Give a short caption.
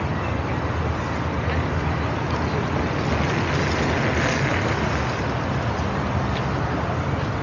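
Steady outdoor city ambience: an even low rumble and hiss.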